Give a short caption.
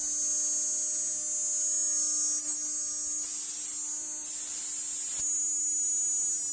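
CNC router spindle with a small end mill milling a slot in aluminum sheet: a steady high-pitched whine over a steady lower hum, with harsher stretches of cutting noise several times as the bit bites into the metal.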